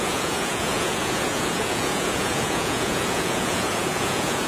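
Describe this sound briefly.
Muddy monsoon floodwater rushing past in a fast, turbulent torrent: a steady rushing noise.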